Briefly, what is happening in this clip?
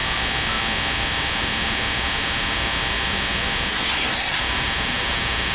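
Steady electrical buzz and hiss made of many even tones, unchanging throughout.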